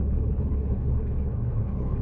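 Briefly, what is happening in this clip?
Diesel engine of a snow-clearing vehicle running steadily under load.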